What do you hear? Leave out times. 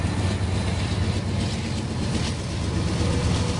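Norfolk Southern freight train passing close by.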